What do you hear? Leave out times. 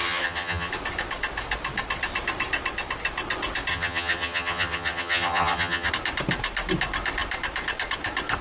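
Antique 30-hour longcase clock movement running, its escapement giving a steady, rapid ticking.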